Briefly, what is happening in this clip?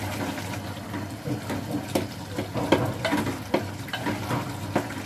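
Metal spoon scraping and knocking against a steel pot as beef and cauliflower curry is stirred and fried, over a steady hiss.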